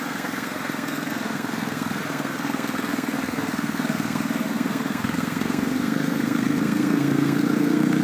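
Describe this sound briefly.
River water gurgling and rushing over a rock ledge.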